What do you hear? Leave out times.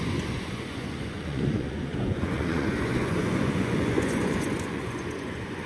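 Atlantic surf breaking and washing up a sandy beach, with wind rumbling on the microphone.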